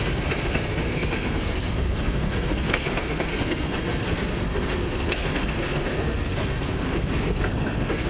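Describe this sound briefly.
Union Pacific freight train of covered hopper cars rolling past at steady speed. Its steel wheels make a continuous rumble and clatter over the rails, with a clickety-clack from the joints.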